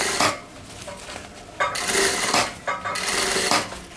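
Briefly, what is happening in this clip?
Industrial single-needle sewing machine stitching in short runs.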